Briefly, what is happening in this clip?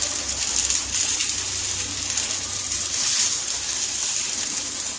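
Gola ruti batter sizzling steadily in oil on a hot nonstick tawa as it is spread out with a ladle.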